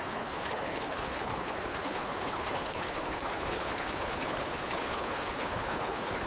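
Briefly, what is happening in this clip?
Steady rain falling on leafy tree branches: an even hiss of rainfall with scattered sharp ticks of single drops striking leaves.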